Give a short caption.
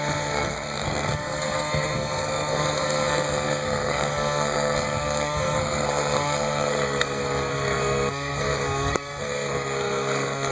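Small engine of a handheld power tool running at a low, uneven idle.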